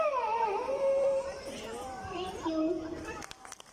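A young girl's held final sung note bends down and ends about half a second in. Then several children's voices talk and call out over one another, with a few sharp clicks near the end.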